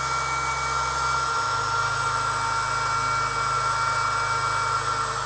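Atavio USB mini keyboard vacuum running steadily with a high whine as its nozzle is worked over laptop keys.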